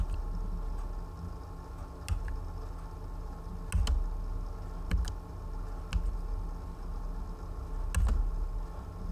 Sound effects > Objects / House appliances
GAMEVideo-Blue Snowball Microphone, MCU Nintendo, DS, Console, Buttons Nicholas Judy TDC
Nintendo DS console buttons.
Blue-brand, console, foley, nintendo-ds